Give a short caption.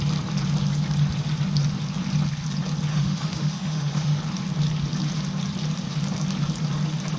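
Battered chicken pieces deep-frying in hot oil in a commercial stainless-steel fryer: a steady bubbling sizzle with fine crackling, over a steady low hum.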